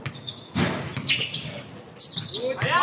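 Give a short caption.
Basketball bouncing repeatedly on a hard court, with players' voices calling out throughout.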